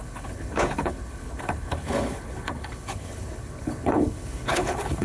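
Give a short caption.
Hands handling loose wiring and a hand-held wire crimper-stripper: a handful of separate clicks and rustles.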